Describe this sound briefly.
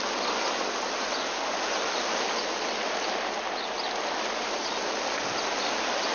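A few faint water drops dripping.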